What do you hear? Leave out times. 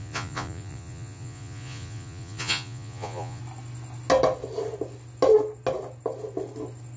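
A metal spatula knocking and scraping against an aluminium wok as a banana-heart and coconut-milk dish is stirred, in scattered single clinks.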